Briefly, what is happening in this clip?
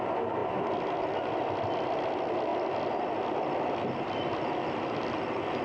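Interior running noise of an EP2D electric multiple unit moving at speed: a steady rumble of wheels on rail and running gear, heard from inside the passenger car.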